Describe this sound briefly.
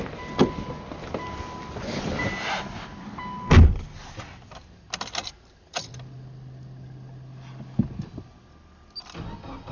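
Key and door handling clicks with a steady beeping chime.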